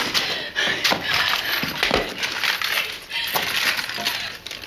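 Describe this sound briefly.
Sounds of a violent struggle: a run of sharp knocks and thuds with clinking and crashing as things are knocked over.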